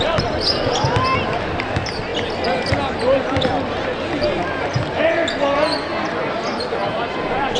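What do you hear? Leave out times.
A basketball dribbling on a hardwood court amid the voices of an arena crowd.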